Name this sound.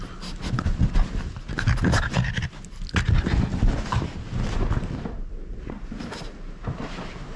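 dog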